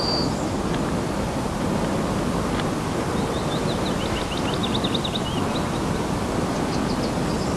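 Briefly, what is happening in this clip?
Outdoor lakeside ambience.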